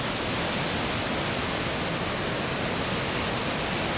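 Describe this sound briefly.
Flood-swollen river water pouring over a hydroelectric dam's spillway and crashing into the churning water below: a loud, steady rush of water.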